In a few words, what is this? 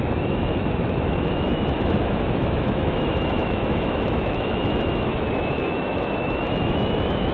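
model glider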